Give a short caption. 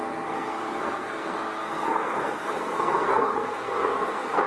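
Pressure washer running with a steady motor hum, its water jet hissing against the bumper and the wheel and tyre and onto wet pavement.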